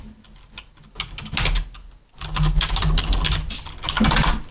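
Typing on a computer keyboard: a few scattered keystrokes, then a quicker run of key presses from about halfway through, loudest near the end.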